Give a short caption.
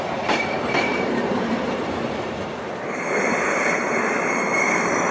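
Rc-class electric train passing close by: rail and wheel noise builds to a peak.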